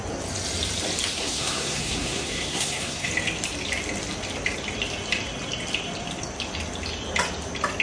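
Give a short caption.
Soybean oil and ghee heating in a pan on a gas stove, sizzling with a steady hiss and scattered sharp crackles.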